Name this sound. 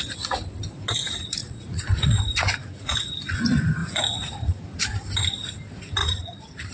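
clinking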